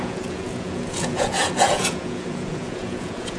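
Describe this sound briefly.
Chinese cleaver slicing a thin egg omelette into strips on a round wooden chopping board, the blade rasping through and knocking on the wood in short runs of strokes with pauses between. A faint steady hum runs underneath.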